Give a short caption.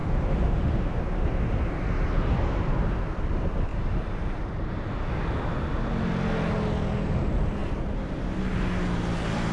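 A car driving in traffic: steady engine and road rumble.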